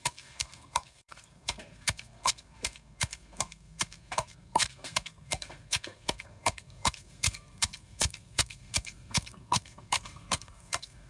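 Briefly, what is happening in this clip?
Wooden pestle pounding chillies in a stone mortar.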